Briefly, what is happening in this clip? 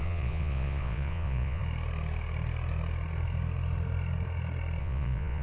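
Al-Ghazi tractor's diesel engine running steadily under load, pulling a five-tine cultivator through dry soil.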